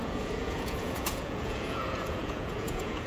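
Steady shop background noise with a few faint, short clicks.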